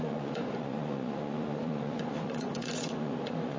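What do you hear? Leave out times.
Scattered clicks and metallic clinks of hand tools and clips as an old brake line is worked loose on a motorcycle, a few clusters of sharp clicks, over a steady low hum.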